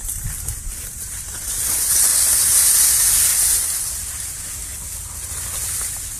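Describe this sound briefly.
Leaves and stems rustling as they brush against the handheld phone pushed through leafy plants.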